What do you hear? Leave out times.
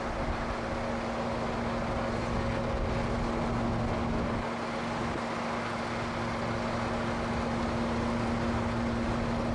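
Mobile crane's diesel engine running at a steady hum, with wind on the microphone.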